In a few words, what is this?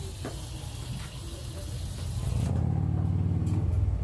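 vehicle engine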